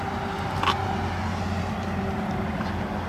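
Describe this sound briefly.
A steady low hum of a car engine running, with a couple of faint ticks.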